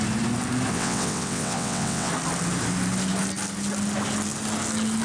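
Garden hose spraying water onto a car's body: a steady hiss, with a low steady hum underneath.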